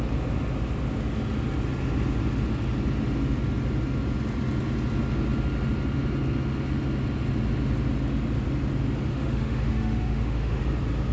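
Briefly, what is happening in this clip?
Tecnam P2002 light aircraft's Rotax 912 four-cylinder engine and propeller droning steadily, heard inside the cockpit on final approach.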